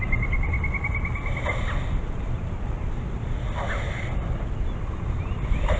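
Low wind rumble on the microphone, with a songbird's rapid, even trill of high notes near the start lasting about a second and a half.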